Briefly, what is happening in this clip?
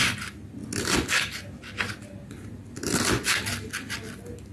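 Kitchen knife dicing a red capia pepper on a wooden cutting board: short runs of quick cuts.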